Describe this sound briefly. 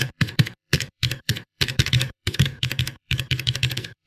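Typing on a computer keyboard: a steady, rapid stream of keystroke clicks.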